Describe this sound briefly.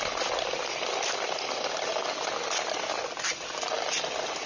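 Homemade RC toy tractor driving across rough concrete.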